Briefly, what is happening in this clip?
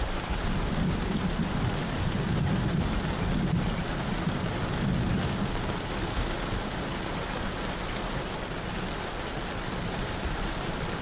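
Steady rain falling, an even dense hiss.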